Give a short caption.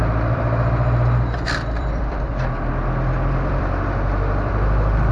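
Ursus C-385 tractor's four-cylinder diesel engine heard from inside the cab, running steadily at idle.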